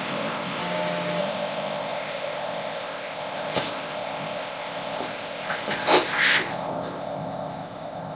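Steady hum of a MIG welding machine idling between weld passes, with a faint high hiss under it. A single sharp click comes about three and a half seconds in, and a short cluster of knocks and rustles comes around five and a half to six and a half seconds in.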